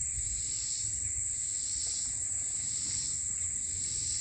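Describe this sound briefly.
Insects calling steadily.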